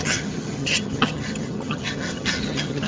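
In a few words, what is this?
breathing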